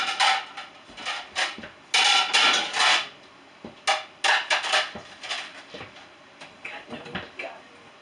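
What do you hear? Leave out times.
Dishes and glasses clinking and clattering as a dishwasher's racks are unloaded.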